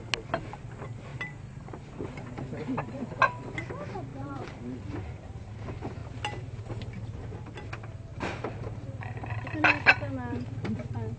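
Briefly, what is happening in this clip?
Cutlery and dishes clinking at a meal table in scattered sharp clicks.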